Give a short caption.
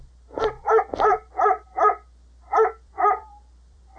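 A dog barking repeatedly in short volleys of two to four barks.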